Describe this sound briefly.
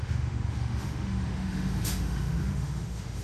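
Steady low rumble of a motor vehicle engine.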